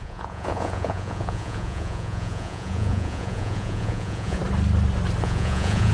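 Chevrolet Colorado pickup truck wading through a shallow icy stream: the engine's low rumble under the sound of water splashing and rushing around the tyres, the engine getting louder near the end as the truck pulls closer.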